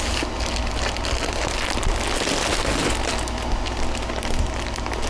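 Clear plastic packaging bag crinkling and rustling as it is handled, in irregular crackles that grow loudest around the middle.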